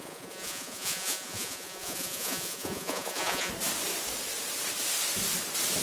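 Rustling and a few scattered light knocks and clicks in a room, with a cluster of sharper knocks about three to three and a half seconds in.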